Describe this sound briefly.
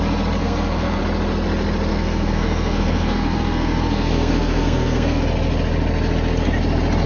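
Branson 2610H compact tractor's diesel engine idling steadily.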